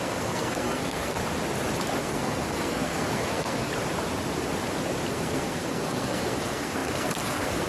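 Steady rush of a rocky mountain stream flowing over boulders, with a few faint ticks.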